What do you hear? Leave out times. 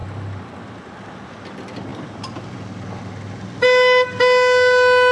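Minivan idling with a low engine hum.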